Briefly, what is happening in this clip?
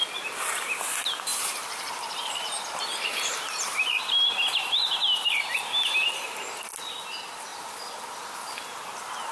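Small birds chirping and singing over faint outdoor background noise.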